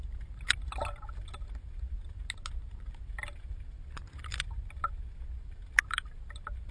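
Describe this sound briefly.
Sea water sloshing and splashing around a GoPro as it bobs at the surface and dips under, with a steady low rumble of water on the camera housing.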